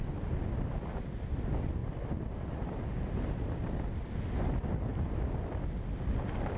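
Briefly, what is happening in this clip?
Wind buffeting a helmet-mounted camera's microphone together with tyre rumble and rattling from a mountain bike speeding down a gravel trail.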